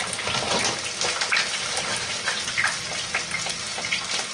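Water simmering in a steel pot on a gas burner, with a low hiss and many scattered small pops and ticks, as maize flour is poured in from a plastic bag to make ugali; the bag gives a few crinkles and a sharper click.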